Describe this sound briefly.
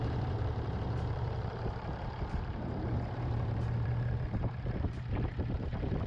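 Cummins 6.7-litre turbo diesel inline-six of a Ram 2500 pickup idling steadily, freshly started, heard close up with the hood open.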